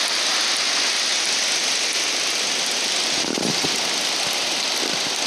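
Steady hiss of ocean surf breaking on the beach, with wind, and a brief bump about three seconds in.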